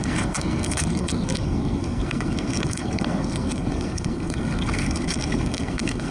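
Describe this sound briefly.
Irregular little clicks and crinkles of a foil pouch of wet dog food being squeezed out into a paper bowl, with a puppy nosing at the food, over a steady low background noise.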